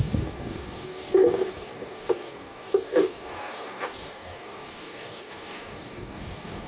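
A few short taps and knocks as a paintbrush is dipped in a paint pot and worked against its rim, over a steady high hiss. The taps cluster in the first half, with two close together about three seconds in.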